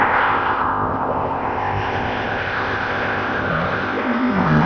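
A car approaching along the road over a steady hiss of wind and traffic. In the last second or so its drive note comes in, gliding up and down in pitch and growing louder as it nears.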